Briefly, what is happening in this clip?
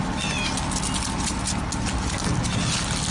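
A puppy giving a few short high squeaks as it tugs at a stick held by an adult dog, over light rustling and clicks from paws and dry leaves.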